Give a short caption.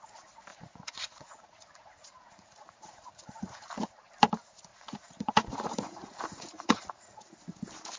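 Hand gluing-up work on wood veneer: a small rubber roller rolling over the epoxy-coated veneer and a glue brush dabbing, heard as irregular light taps and clicks.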